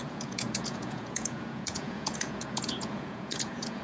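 Typing on a computer keyboard: a run of irregular key clicks, with a few sharper, louder keystrokes among them.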